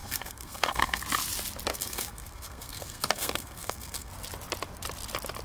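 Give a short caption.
Handling noise: rustling and scattered light clicks as a firecracker belt is wound around a plastic toy truck.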